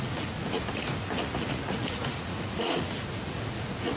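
Ballpoint pen writing on paper: faint, short scratching strokes and small ticks as figures are written, with one slightly louder stroke about two and a half seconds in.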